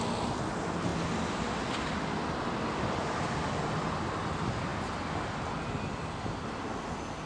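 Steady road-traffic noise from a busy multi-lane highway, cars and buses passing as one continuous hum.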